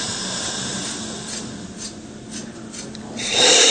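A patient draws a deep breath of gas and air for pain relief through an Entonox demand valve mouthpiece. About three and a half seconds in, the valve gives a loud, harsh hiss that carries on past the end; before that there is only faint noise with a few small clicks.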